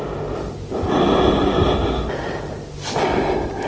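A woman breathing audibly as she rests after exertion: one long breath about a second in, and a shorter one near the end.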